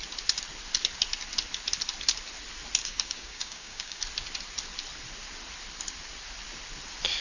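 Typing on a computer keyboard: a run of irregular keystroke clicks over a steady low hum.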